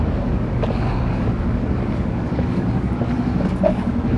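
Steady low mechanical hum, like a motor or engine running, with one brief tap about four seconds in.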